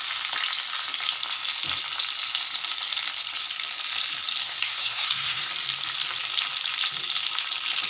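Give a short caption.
Tomato halves and garlic cloves sizzling in hot oil in a small kadai.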